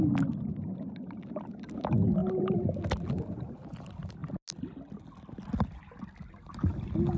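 Muffled gurgling and sloshing of pool water heard through a phone sealed in a waterproof case, most likely held under the water, with low wobbling tones and little high sound getting through.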